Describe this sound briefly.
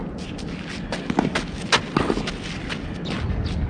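Sneakers stepping and scuffing on a dirt tennis court, with sharp knocks of tennis-ball impacts scattered through.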